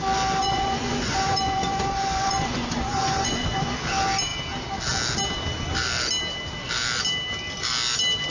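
Miniature amusement-park train running on its track, with a held tone sounding on and off through the first half. From about halfway, a railroad crossing signal bell clangs about once a second, louder as the train nears it.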